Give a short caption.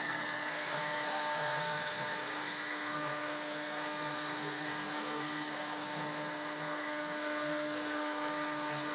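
CNC router cutting plywood: the spindle's steady whine with a loud high-pitched cutting noise from the bit.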